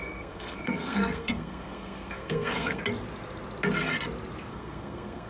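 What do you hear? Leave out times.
Fresh cow's-milk curds being scooped with a metal spoon from a pot of whey into a plastic colander: irregular bursts of liquid sloshing and dripping, with the odd click of the spoon.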